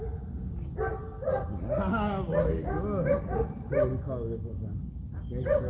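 Young Airedale terrier giving a string of short, high-pitched barks and whines during bite work, starting about half a second in, with a few more near the end.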